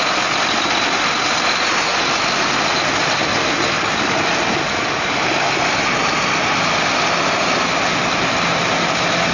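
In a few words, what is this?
tractor engine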